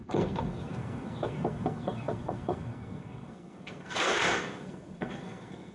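A door shutting with a sharp thud, then a run of about eight quick light taps, and a brief rush of noise about four and a half seconds in.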